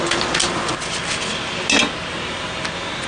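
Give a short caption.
Handling noises from work on a machete's wooden handle: about a dozen separate sharp clicks and knocks of a metal screwdriver and the machete on a wooden workbench.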